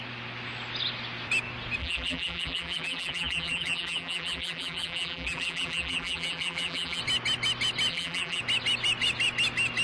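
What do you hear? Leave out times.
Ospreys on the nest calling.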